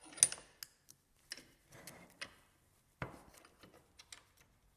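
A strip of steel bandsaw blade being clamped in a bench-mounted metal vise: a sharp metallic click with a brief high ring about half a second in, then scattered knocks and light rubbing clicks as the jaws are tightened.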